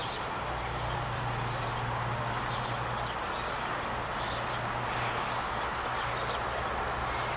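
Steady outdoor ambience: an even rushing noise over a low hum, with short high chirps scattered through it and a sharp click near the end.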